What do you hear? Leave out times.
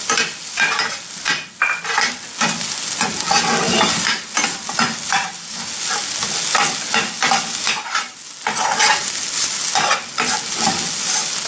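Steel spoon stirring and scraping grated coconut as it roasts in a little ghee in a frying pan: frequent irregular clicks and scrapes of the spoon on the pan over a light sizzle.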